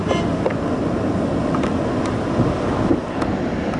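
Airliner jet engines running as the aircraft taxis through a turn, heard as a steady distant rumble.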